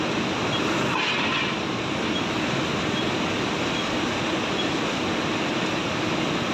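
John Deere tractor's diesel engine running steadily while working a front loader, with a brief louder noisy burst about a second in.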